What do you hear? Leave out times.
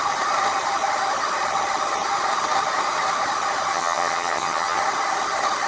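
Electric heat gun blowing hot air: a steady rush of air with a fan whine.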